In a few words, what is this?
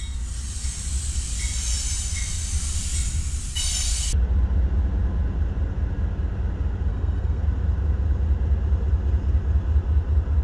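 diesel locomotive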